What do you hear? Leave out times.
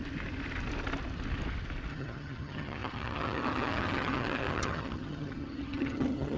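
Wind buffeting an action camera's microphone during a fast mountain-bike descent, a continuous rumbling rush that swells and eases, with the YT Capra Uncaged 9's tyres crunching over a loose gravel trail.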